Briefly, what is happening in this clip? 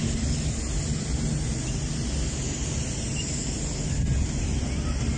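Open-air park ambience.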